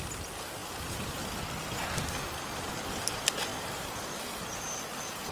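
Steady low rumbling outdoor noise, with a couple of faint clicks about three seconds in and a short high-pitched squeal starting near the end.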